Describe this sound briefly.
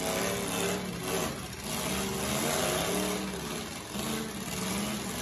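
Demolition-derby pickup truck engines revving up and easing off over and over as the trucks ram one another, with a sharp crash every so often.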